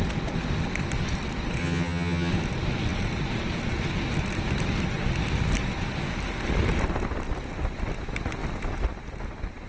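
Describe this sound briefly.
Wind buffeting the microphone of a camera on a moving road bicycle.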